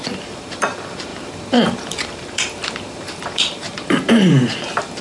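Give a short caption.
Chewing of raw cabbage and celery.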